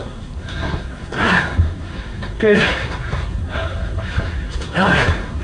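A man breathing hard and gasping mid-workout, a few sharp breaths a second or more apart, out of breath from high-intensity exercise. There is a brief low thud about one and a half seconds in.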